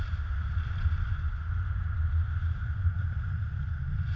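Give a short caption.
Wind rumbling over an action camera's microphone as a snowboarder rides down a groomed slope, with the board's edge hissing and scraping on the snow in patches through the turns. A steady high whistle runs underneath.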